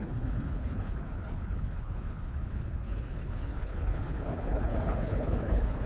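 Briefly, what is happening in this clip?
Outdoor city street sound: traffic going by over a steady low rumble.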